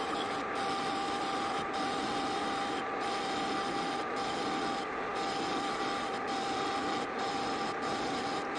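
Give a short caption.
Metal lathe running while a cutting tool turns down a metal bar: a steady machining noise with a steady whine.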